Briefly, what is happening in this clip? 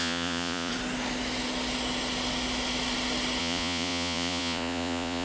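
Hot air rework station blowing at its highest airflow: a steady rushing hiss over a low hum.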